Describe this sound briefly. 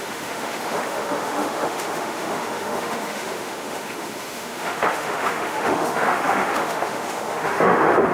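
Steady rain falling during a thunderstorm.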